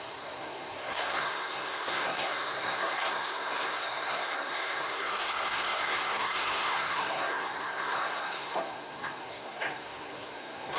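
Cordless drill running as it bores into a car headlamp's plastic housing. It runs louder for about two seconds around the middle, with a few sharp clicks and knocks in between.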